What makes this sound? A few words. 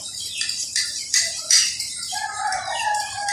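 spoon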